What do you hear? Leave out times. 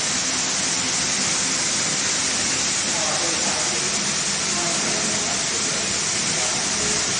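Steady hiss of workshop background noise, even and unchanging.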